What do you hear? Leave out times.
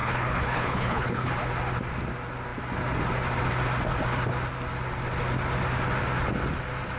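Road noise inside a moving car: a steady low drone of tyres and engine under a broad rush of passing air and traffic.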